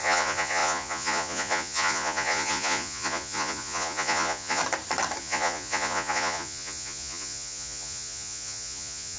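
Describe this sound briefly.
Chopped garlic frying in hot vegetable oil in an aluminium frying pan, crackling and sizzling while it is stirred, the tarka being made for the lentils.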